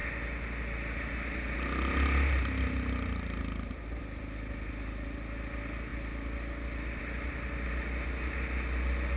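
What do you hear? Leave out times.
Suzuki DR-Z single-cylinder four-stroke motorcycle engine running on the move, heard from a helmet-mounted camera with wind on the microphone.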